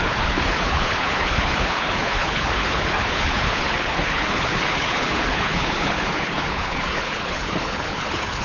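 Wind blowing through forest trees, a steady rush of rustling leaves, with wind rumbling on the microphone. A few low bumps near the end.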